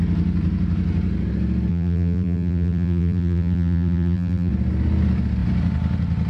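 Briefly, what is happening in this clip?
2022 Ducati Streetfighter V4S's 1103 cc V4 engine running at low revs while cruising, its note changing abruptly a few times as the throttle and gears change.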